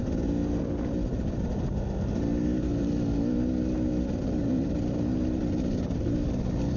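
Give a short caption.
Dirt bike engine being ridden on a trail, its revs climbing and falling again and again as the rider works the throttle through the gears.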